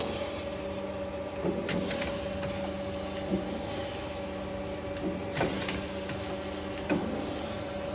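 Freeport SGS-1632AHD surface grinder running its automatic depth-adjustment (downfeed) cycle: a steady machine hum with one clear tone, broken by a short knock every second or two.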